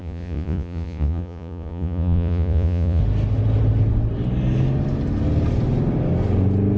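Car engine and road noise heard from inside the cabin while driving. The engine note grows louder about two seconds in and rises slowly in pitch as the car accelerates. A yawn near the end.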